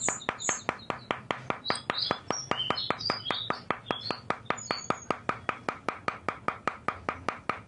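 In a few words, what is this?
bird chirps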